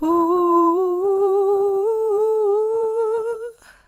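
A young woman's unaccompanied voice holding one long wordless note that slowly rises in pitch, with a slight waver, for about three and a half seconds, then stops.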